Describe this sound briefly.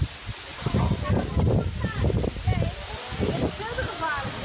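Tall waterfall pouring down a rock face: a steady rushing hiss.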